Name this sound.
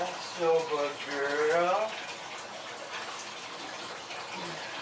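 bathtub water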